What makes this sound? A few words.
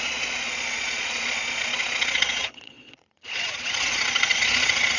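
cordless drill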